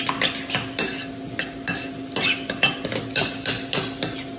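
A metal spoon stirring guacamole in a ceramic bowl, clinking against the bowl in irregular sharp taps, about three a second.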